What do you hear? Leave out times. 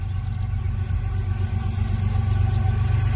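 Diesel locomotives of an approaching freight train, led by a GE ES44AC.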